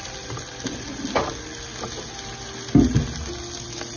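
Balls of raw ground chuck sizzling steadily on a hot electric griddle plate, with a single sharp knock about three seconds in.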